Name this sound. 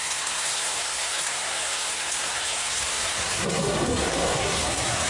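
thunderstorm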